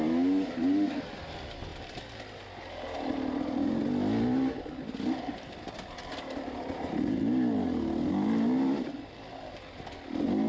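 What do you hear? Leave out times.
Dirt bike engine heard from on board, revving up and backing off over and over.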